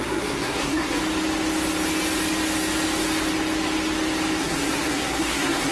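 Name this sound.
diesel engine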